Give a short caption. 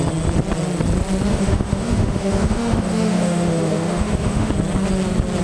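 DJI Phantom quadcopter's motors and propellers buzzing in flight, picked up by the GoPro riding on the drone; the pitch of the hum wavers and shifts as the motors adjust speed, with a few sharp clicks.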